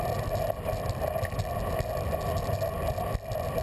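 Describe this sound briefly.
A bicycle being ridden along a paved path, heard from a camera mounted on the rider: a steady noise of tyres and rushing air with a low rumble and a constant mid-pitched hum.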